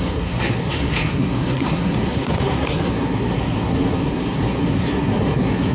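Outdoor tennis-court ambience: a handful of short sharp knocks of tennis balls striking court or racket, the loudest about two and a half seconds in, over birds chirping.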